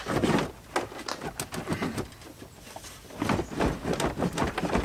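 Plastic dashboard assembly of a Chevrolet Silverado/GMC Sierra pickup clicking, creaking and knocking as it is rocked back and forth by hand, with a sharp click about a second in and a denser run of knocks near the end. The dash is loose but still held in a bind.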